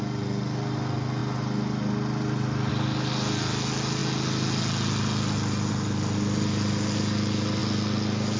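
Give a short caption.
Gas string trimmer used as an edger, its small engine running at high revs with a wavering pitch, over the steady running of a gas push lawn mower's engine.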